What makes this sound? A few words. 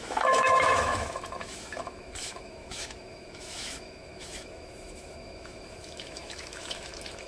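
frying pan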